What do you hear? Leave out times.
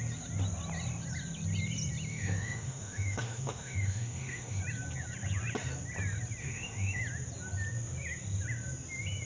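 Dawn chorus of many small birds chirping over a steady high insect trill, with a low uneven rumble underneath.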